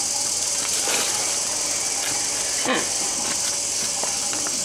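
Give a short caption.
Steady high-pitched insect chorus.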